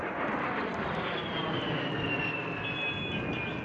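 A-10 Thunderbolt II jet passing overhead: a steady rush of engine noise with the high whine of its twin TF34 turbofans falling steadily in pitch as it goes by.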